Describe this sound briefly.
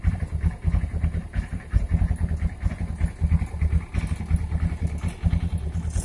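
Motorcycle engine idling with a fast, rattling tick over its steady hum: the sign of a slack cam chain, its tensioner loose.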